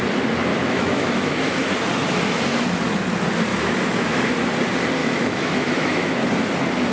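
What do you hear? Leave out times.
Several racing kart engines running together in a steady, loud drone whose pitch wavers up and down as the karts lap the track, in an enclosed arena.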